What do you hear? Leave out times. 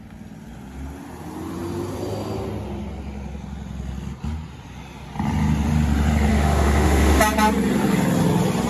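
Heavy diesel truck engines running under load.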